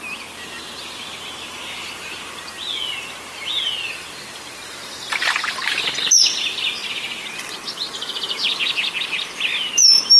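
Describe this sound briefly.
Common kingfisher calling: three shrill, piercing high whistles, each preceded by a quick run of sharp notes, over small songbirds singing softly in the background.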